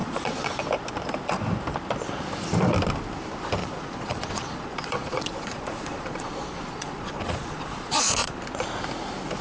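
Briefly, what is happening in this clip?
A nylon zip tie being fastened around a plastic module and its wiring harness. Scattered small plastic clicks and wire rustling.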